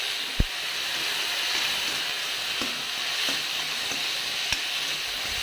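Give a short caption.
Chopped sour leafy greens, onion and potato sizzling in hot oil in a kadai as a steel spatula stirs them, with a steady hiss. A few sharp clicks of the spatula against the pan.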